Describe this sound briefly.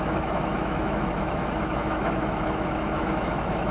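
Scania R480 truck's inline-six diesel engine idling steadily while the hooklift's hydraulics lower the hook arm.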